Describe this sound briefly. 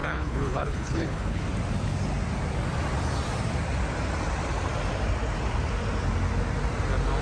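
City road traffic: cars driving past on a multi-lane boulevard, a steady rumble of engines and tyres on the road.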